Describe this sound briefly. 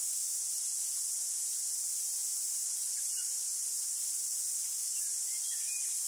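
A steady, high-pitched chorus of insects.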